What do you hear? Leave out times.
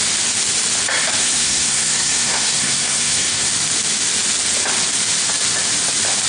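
Chicken hearts and onions sizzling steadily in oil in a frying pan, with a few short light clicks and knocks scattered through.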